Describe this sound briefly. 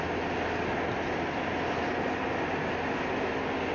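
Steady car engine and tyre noise heard from inside a moving car.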